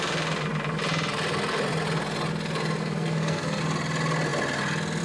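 Makita SJ401 variable-speed scroll saw running steadily, its blade cutting through a small piece of wood.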